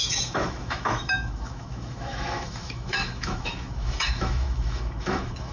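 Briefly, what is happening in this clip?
Cutlery and crockery clinking during a meal.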